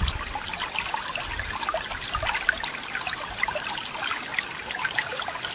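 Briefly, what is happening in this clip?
Steady trickle of running water, with a few soft low thumps now and then.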